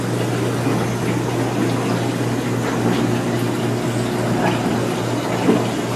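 Water splashing and trickling in a row of aquarium sales tanks, over the steady low hum of their circulation pumps. A couple of light knocks come near the end.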